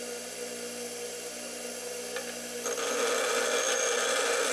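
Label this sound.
bench grinder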